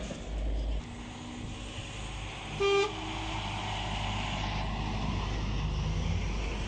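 Articulated lorries driving past close by, their diesel engines and tyres giving a steady rumble, with a single short horn toot about two and a half seconds in.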